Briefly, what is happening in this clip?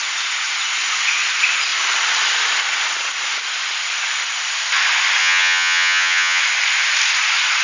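Steady high-pitched chorus of tropical insects, with one thin steady tone running above the general buzz.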